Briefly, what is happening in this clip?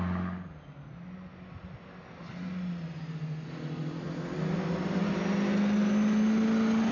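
Rally cars driving hard over a gravel stage, one after another. Their engines rev high, and the pitch drops at each gear change.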